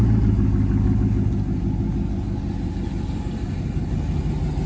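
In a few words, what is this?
pickup truck engine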